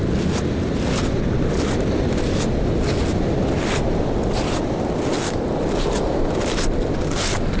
chesil cove, Portland, Dorset, UK - chesil cove
27 December, ~13:00